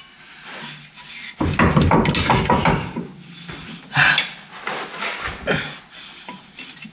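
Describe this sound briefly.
Metal tools clinking.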